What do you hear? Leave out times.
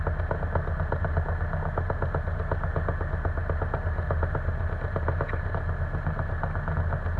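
Single-engine light aircraft's piston engine and propeller idling, heard inside the closed cockpit as a steady, even low drone.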